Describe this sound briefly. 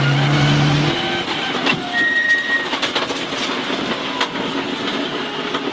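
Ford Escort RS Cosworth rally car's turbocharged four-cylinder engine running hard as the car passes at speed.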